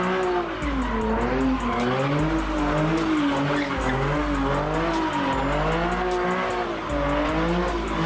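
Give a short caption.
Car doing donuts: the engine revs up and down over and over while the tyres squeal and skid on the pavement. A steady thumping bass beat runs underneath.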